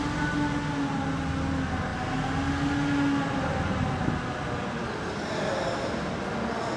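Hyster forklift engine running, a steady hum whose pitch wavers slightly up and down.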